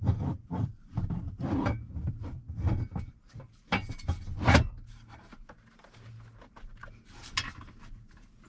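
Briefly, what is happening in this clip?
Steel console-safe sidewall panel being worked into place over its mounting studs inside a truck's centre console.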